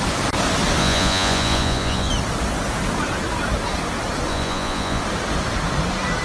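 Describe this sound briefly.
Surf breaking and washing up on the shore.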